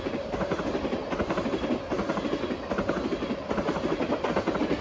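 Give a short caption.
Freight train rolling past close by: a steady rumble of cars with repeated wheel clicks over the rail joints.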